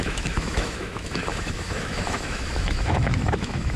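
Wind buffeting a helmet-mounted action camera's microphone over the rumble of a Bird Aeris AM9 enduro mountain bike's tyres on a rough, rutty dirt trail, with frequent sharp knocks and rattles from the bike as it hits bumps.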